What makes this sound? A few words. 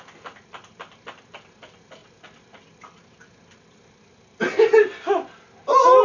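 clicks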